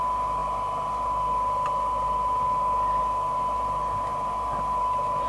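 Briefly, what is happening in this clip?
Steady test tone with a layer of hiss from the receive audio of a Rotel RVC240 FM CB radio. The radio is demodulating a weak test signal from a signal generator while its IF coils are being aligned for best sensitivity.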